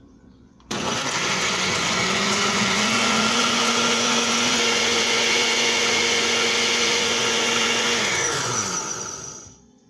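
Countertop blender with a glass jar grinding tomatoes, onion and garlic with water into a purée. The motor starts abruptly about half a second in, runs steadily at full speed for about seven seconds, then winds down with falling pitch near the end.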